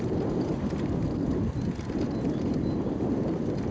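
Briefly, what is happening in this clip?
Wind buffeting the microphone of a camera carried on a moving bicycle, an uneven low rumble mixed with tyre and road noise.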